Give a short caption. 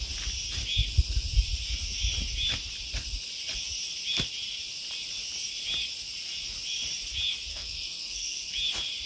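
A chorus of insects buzzing in steady, evenly repeating pulses, with scattered sharp clicks and snaps as undergrowth is cut by hand.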